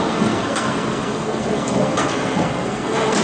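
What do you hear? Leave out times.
Cleco skin pins being worked in and out of the rivet holes of an aluminium fuselage skin: a series of sharp, irregular metallic clicks.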